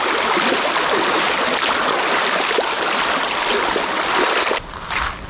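Shallow, fast-moving creek water rushing and sloshing around legs wading across it, with scattered splashes of footsteps in the water. The rush drops quieter about four and a half seconds in, leaving separate splashes.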